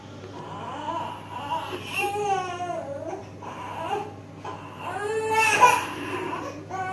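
A young child crying: three long, wavering cries, about two seconds in, around five and a half seconds in (the loudest), and again near the end.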